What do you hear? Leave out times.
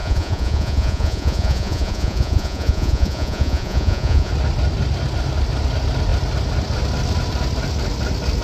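Antique farm tractors driving slowly past one after another, their engines running steadily with a low rumble, among them John Deere two-cylinder tractors.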